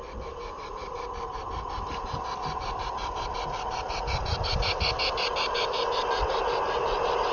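LGB G-scale model trains running on garden track: electric motor hum that grows louder as they approach, with a rapid, even ticking of about six a second, loudest about halfway through.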